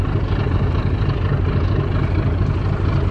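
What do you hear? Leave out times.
Diesel engines of a pusher tug driving a barge along a canal.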